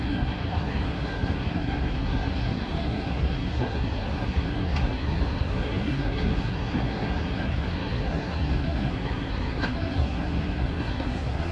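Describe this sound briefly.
CSX coal train's open-top coal cars rolling past steadily: a continuous rumble of steel wheels on rail with clickety-clack, over faint steady high tones from the wheels.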